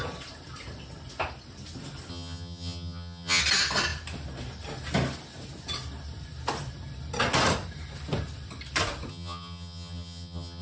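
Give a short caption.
Dishes and utensils clinking and knocking in a kitchen sink as they are washed by hand, in scattered clatters.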